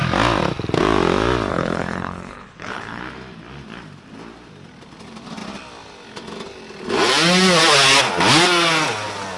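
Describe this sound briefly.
Dirt bike engines revving hard and backing off.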